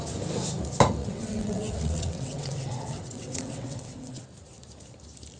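Light irregular pats of chapati dough being slapped flat between the hands, with small crackles from an open wood fire and one sharper snap about half a second in.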